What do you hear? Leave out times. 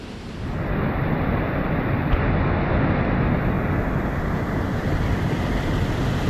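Waterfall pouring into a rock plunge pool: a steady, loud rushing of water close to the microphone.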